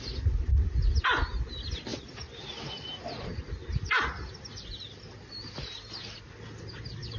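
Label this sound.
baboon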